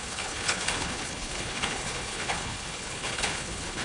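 Scattered light clicks and ticks of wires and connectors being handled and tugged inside a sheet-metal fluorescent light fixture, over a steady hiss.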